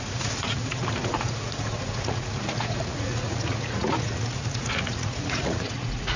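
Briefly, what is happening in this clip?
Tteokbokki simmering in a large flat steel pan, its sauce bubbling, while a metal ladle stirs and scoops it and clinks against the pan, in scattered sharp clicks. A steady low hum runs underneath.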